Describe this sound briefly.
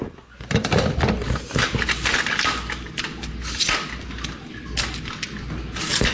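Irregular sharp clicks and knocks from a lightweight aluminium camera tripod being handled and adjusted, its plastic leg clamps and centre column clattering close to the microphone.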